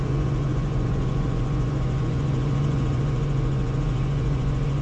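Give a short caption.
Helicopter in flight: a loud, unbroken drone of engine and rotors, with a strong steady low hum and fainter steady higher tones over it.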